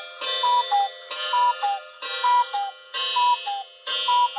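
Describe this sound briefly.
Trenkle 1-day mechanical cuckoo clock calling the hour.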